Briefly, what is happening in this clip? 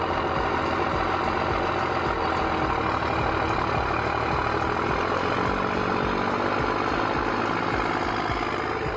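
Dodge Ram's Cummins inline-six turbo diesel running steadily at idle, heard close to the open tip of its new large-diameter side-exit exhaust pipe.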